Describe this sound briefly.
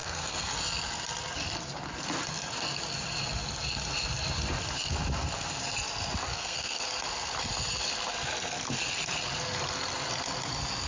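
Small live-steam locomotive with a three-cylinder, 2:1 gear-driven engine, running fast.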